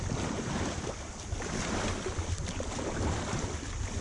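River water rushing and splashing around an inflatable raft as the crew paddles forward, with wind buffeting the microphone as a low rumble.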